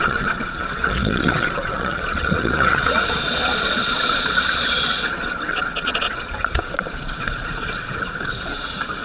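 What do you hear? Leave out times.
Underwater sound picked up by a diver's camera: a steady hiss and low rumble, with swells of scuba exhaust bubbles gurgling past now and then and two short hisses from a regulator.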